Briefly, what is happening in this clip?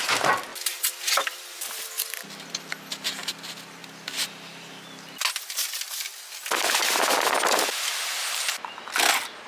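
A few scattered knocks and crackles.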